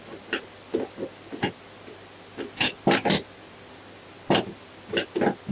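Metallic clicks and clunks from the Honda MT5's four-speed gearbox as it is shifted by hand in the open crankcase half. The clicks come at irregular intervals, with a quick run of three about two and a half seconds in.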